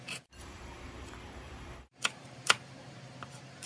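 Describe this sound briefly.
Knife chopping green chili on a wooden cutting board: about six sharp, separate knocks of the blade hitting the board, over a low steady hum.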